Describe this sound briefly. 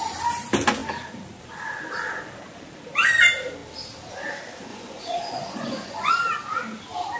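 An animal calling in the background.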